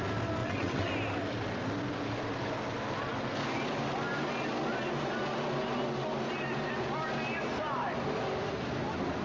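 A pack of dirt-track modified race cars running at speed, their V8 engines making a steady wall of noise, with pitch rising and falling as cars pass.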